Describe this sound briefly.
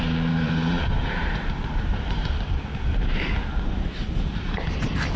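Dirt bike engines revving on a motocross track, the pitch rising and falling.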